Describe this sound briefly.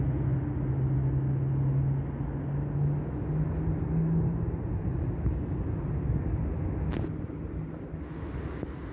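A motor vehicle's engine running close by: a steady low rumble with a held hum.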